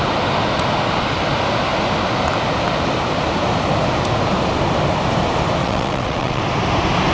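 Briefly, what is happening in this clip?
Sea surf breaking on a beach, heard as a steady wash of noise, with wind buffeting the microphone.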